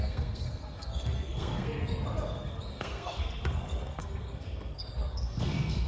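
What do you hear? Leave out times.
Basketball bouncing on a hardwood court during play in a large sports hall, with a few brief high squeaks from sneakers on the floor and players' voices calling out.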